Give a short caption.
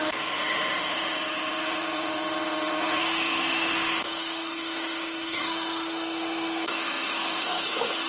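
Bandsaw running with a steady hum while its blade cuts through thick wooden stock, the sawing hiss changing as the wood is fed.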